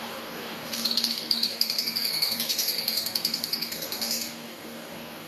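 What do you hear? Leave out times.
Cockatiel calling.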